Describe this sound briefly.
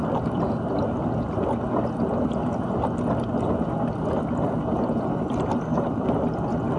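GE dishwasher running through its wash cycle: a steady churn of water spraying and sloshing inside the tub over a low, even hum.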